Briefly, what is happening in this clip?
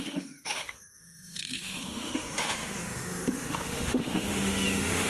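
Rain falling steadily.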